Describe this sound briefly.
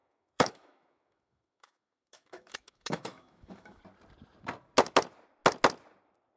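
Rapid semi-automatic fire from an AR-15-style rifle close to the microphone: about two dozen sharp shots, many in quick pairs, broken by short pauses between groups.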